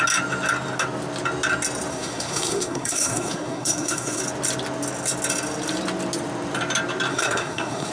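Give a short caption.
Metal screws clinking and small metal parts tapping as screws are picked from a cardboard box and threaded by hand into the crossbars of a metal pool table frame.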